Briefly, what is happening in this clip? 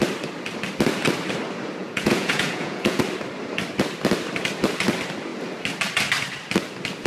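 Fireworks display.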